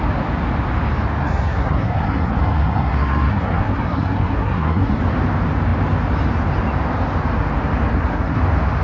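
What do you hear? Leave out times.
Steady low rumble of road traffic from an elevated highway.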